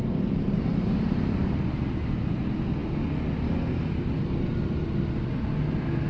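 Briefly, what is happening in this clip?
A Vespa Sprint S scooter's single-cylinder four-stroke engine running on the move, with road and traffic noise.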